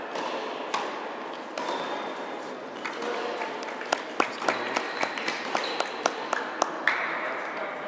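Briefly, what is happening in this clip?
Tennis balls being struck and bouncing on the courts of a large indoor hall: sharp pops that echo under the roof, over a steady hall murmur.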